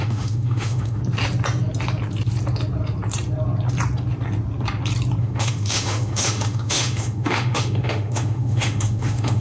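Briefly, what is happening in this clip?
Close-miked chewing of rice and curry eaten by hand, with many wet mouth clicks and smacks.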